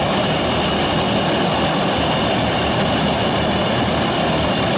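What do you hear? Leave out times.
Four Kuznetsov NK-12MA turboprops of an Antonov An-22 Antei running steadily on the ground, with their contra-rotating propellers turning. They make a loud, even roar with a steady high whine on top.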